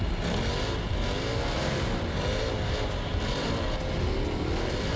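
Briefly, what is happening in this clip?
Side-by-side UTV engine running hard across sand dunes, its pitch rising and falling as the throttle is worked, under a steady roar of wind and driving noise on the vehicle-mounted camera.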